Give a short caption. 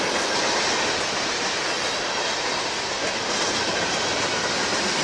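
Freight cars rolling past close by: a steady clatter and rumble of steel wheels on rail, swelling a little at times as cars go by, with faint wavering wheel squeal mixed in.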